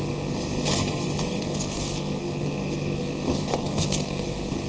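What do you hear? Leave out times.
Schipperke puppies play-fighting: paws scrabbling and patting on a sheet over a wooden floor, with scattered small knocks and scrapes.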